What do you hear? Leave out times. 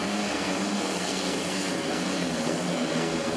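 Turbocharged diesel engine of a 10,000 lb pro stock pulling tractor running at full power under the load of a weight-transfer sled.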